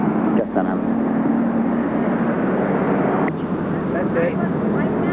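A steady engine drone over outdoor noise, its low hum fading about two seconds in.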